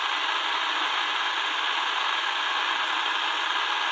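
Steady shortwave static hissing from the small speaker of a Tecsun DR-920C portable radio as it is tuned slowly across an empty stretch of the band around 13.4 MHz, with no station coming through.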